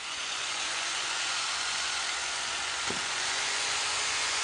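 Toshiba 310 W corded jigsaw switched on and running without load, a loud steady motor whir with the blade rattling, faltering briefly about three seconds in. Its brushes spark while it runs.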